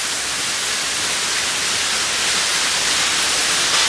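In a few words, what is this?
car wash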